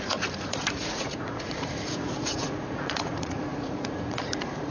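Handling noise from a camera being moved and adjusted: scattered light clicks and rubbing, with a sharper click a little after three seconds and the loudest one about four seconds in, over a faint steady hum.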